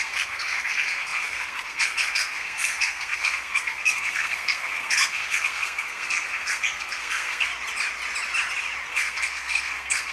Lithuania, Utena, Crows in the evening
chattering city crows